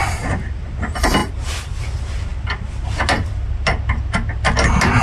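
Scattered light clicks and taps of a DEWHEL folding screw-on tow hook being handled and turned by hand in its threaded bumper mount.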